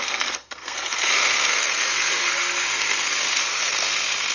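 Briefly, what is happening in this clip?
Corded handheld power saw cutting through a short length of steel conduit.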